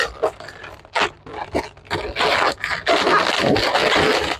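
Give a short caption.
Latex modelling balloons squeaking and rubbing against each other as a long white balloon is twisted and wrapped into a balloon head by hand, in irregular bursts.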